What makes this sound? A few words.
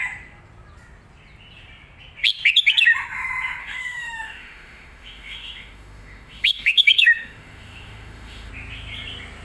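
bulbul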